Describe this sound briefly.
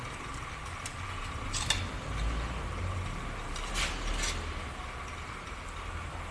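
Steady low rumble with a faint constant hum, and a few light metallic clicks as a piston in a ring compressor is handled against a bare diesel engine block.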